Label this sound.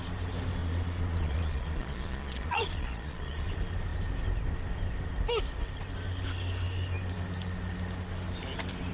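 dog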